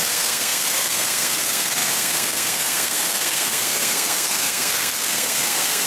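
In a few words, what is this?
hail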